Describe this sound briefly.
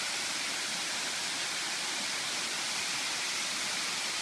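Yakso Falls fanning down a rock face into a pool.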